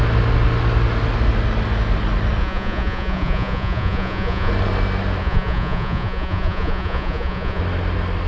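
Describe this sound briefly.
Honda Click i scooter's single-cylinder engine running under way.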